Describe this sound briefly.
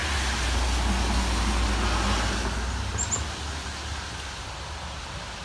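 A vehicle passes on a nearby road.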